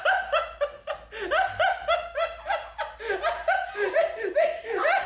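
Loud, unbroken laughter: a quick run of high-pitched ha-ha bursts, several a second.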